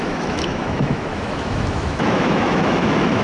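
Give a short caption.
Rushing, rippling river water around a moving open canoe, with wind buffeting the microphone.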